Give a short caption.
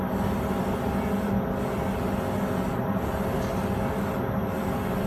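Direct-to-garment textile printer running: a steady machine hum and hiss with a regular beat as the print head carriage shuttles back and forth across the shirt.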